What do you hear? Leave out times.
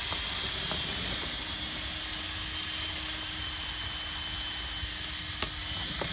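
Power drill spinning a dryer-vent cleaning brush on flexible extension rods inside the vent duct to clear out lint.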